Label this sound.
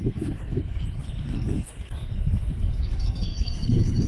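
wind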